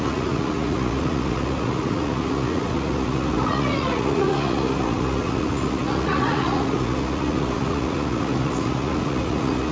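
Steady machine hum with an even background noise, and faint voices now and then.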